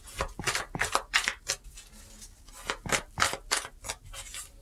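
Deck of tarot cards being shuffled by hand: a run of quick, sharp card slaps and rustles, easing off briefly about halfway through.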